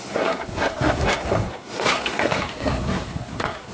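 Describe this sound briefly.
PVC decoy gloves rubbing and snagging on chicken wire, the wire rattling with irregular rustles and sharp clicks.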